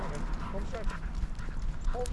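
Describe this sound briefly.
A vehicle passing close by on the street.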